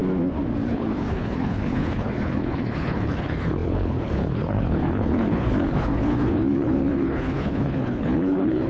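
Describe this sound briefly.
Onboard sound of a Honda CRF450R's four-stroke single-cylinder engine at race pace on a motocross track. The revs climb and drop again and again as the rider accelerates, shifts and brakes through the turns and jumps.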